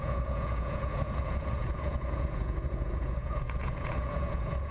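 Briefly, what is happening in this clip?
Kawasaki KMX 140 dirt bike engine running under way.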